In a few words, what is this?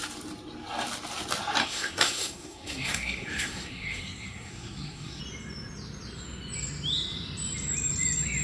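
cling film, birds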